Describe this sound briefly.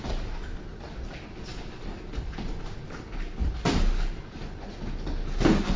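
Boxing gloves landing punches on gloves and headgear during sparring.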